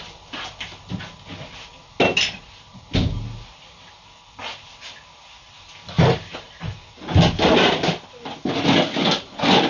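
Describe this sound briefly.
Kitchen clatter: dishes, pots and a plastic bowl being handled, knocked and set down, with scattered sharp knocks.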